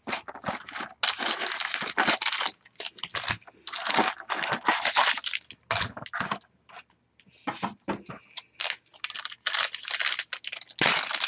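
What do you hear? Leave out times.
Football trading-card box being opened by hand: irregular tearing, crinkling and scraping of cardboard and wrapping.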